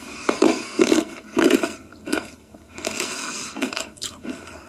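Toxic Waste sour hard candy being bitten and crunched between the teeth: a run of short, sharp, irregular crunches.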